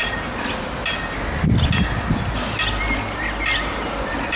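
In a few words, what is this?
crossing bell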